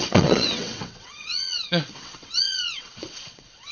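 A wooden drawer scraping open, then kittens mewing inside it: three high calls, each rising and falling.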